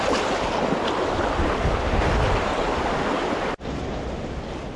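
Steelhead splashing and thrashing in shallow creek water as it is released, over the steady rush of the stream. About three and a half seconds in the sound breaks off abruptly and gives way to a quieter rush of flowing water with wind on the microphone.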